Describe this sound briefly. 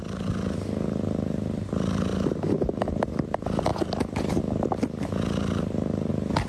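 A cat purring loudly and steadily close up.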